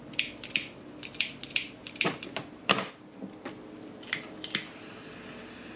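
Butane torch lighter being handled and clicked, about a dozen short sharp clicks spread over four seconds, with a couple of louder knocks near the middle.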